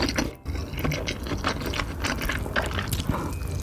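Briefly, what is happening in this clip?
Close-miked chewing and biting into a thick slab of roasted pork belly.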